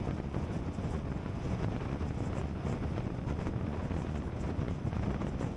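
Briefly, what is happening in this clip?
Steady wind rush on the microphone of a Suzuki DR650 motorcycle under way, with its single-cylinder engine running underneath.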